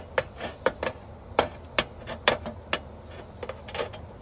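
A dozen or so sharp metal clicks and clinks at uneven spacing, some in quick pairs, as a metal stovetop coffee pot and its lid are handled.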